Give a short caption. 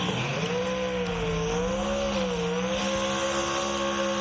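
Drag-race burnout: an engine held at high revs while the spinning rear tyres squeal, the pitch wavering up and down.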